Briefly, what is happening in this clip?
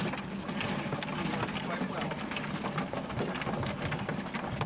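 Rotating-drum bait chopper driven by a hydraulic motor, grinding frozen bait: a dense, continuous clatter of crunching over a steady mechanical drone.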